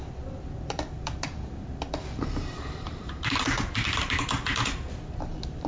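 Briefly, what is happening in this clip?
Light clicks and taps from small objects being handled on a desk.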